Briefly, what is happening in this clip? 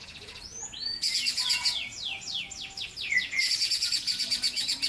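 Caged pijantung gunung songbird singing vigorously.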